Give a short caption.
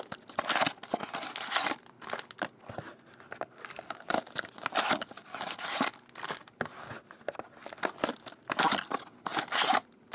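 Foil and plastic trading-card wrappers being torn open and crumpled by hand: a run of irregular crinkling and tearing.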